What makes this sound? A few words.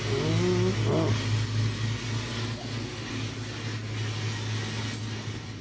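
machine hum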